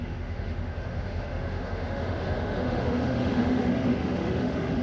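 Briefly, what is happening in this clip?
A diesel locomotive approaches, its engine growing steadily louder.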